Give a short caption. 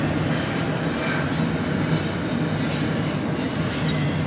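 BNSF double-stack intermodal container cars rolling past: a steady rumble of steel wheels on rail, with high wheel squeal coming and going.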